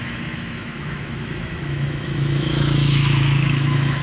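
Road traffic: a passing motor vehicle's engine hum that grows louder and peaks about three seconds in.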